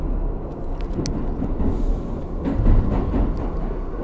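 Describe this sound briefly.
Inside a Bombardier R62A subway car under way in a tunnel: a steady roar of wheels on rails, with a faint whine that shifts in pitch and a few sharp knocks.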